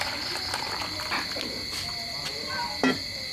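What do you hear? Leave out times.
Crickets chirping steadily, over which come several sharp metal knocks and clinks of a steel pot and ladle against a wok.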